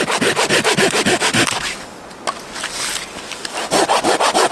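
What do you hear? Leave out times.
Small hand saw cutting through a branch in quick back-and-forth strokes. The sawing comes in about five bursts, with short pauses between them.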